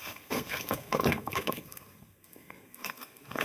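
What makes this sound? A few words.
plastic sack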